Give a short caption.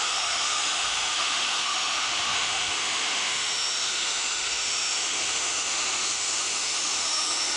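Pilatus PC-12/45's single PT6A turboprop engine and propeller at climb power after takeoff: a steady whine over a propeller drone, its stacked tones slowly falling in pitch as the aircraft flies away.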